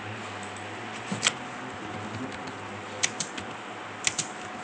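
Computer keyboard keystrokes: a handful of separate clicks, some in quick pairs and threes, over a low steady hum.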